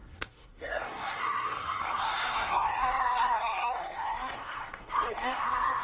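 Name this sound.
crowd cheering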